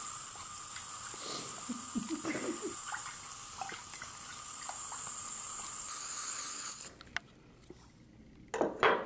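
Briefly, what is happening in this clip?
OFF! Deep Woods aerosol insect repellent can spraying in long steady hisses.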